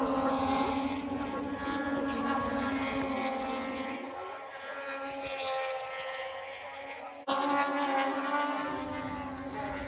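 Racing motorcycle engines at high revs going by on the circuit: a loud, steady engine drone whose notes slowly swell and fade. The sound changes abruptly about seven and a half seconds in and drops out for a moment near the end.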